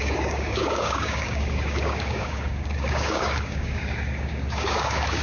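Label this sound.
waves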